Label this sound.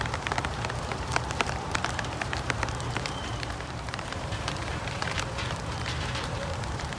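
rain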